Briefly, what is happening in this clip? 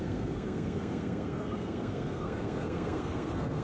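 Wind buffeting the microphone over waves washing up the beach, with the whir of a spinning reel being cranked coming and going.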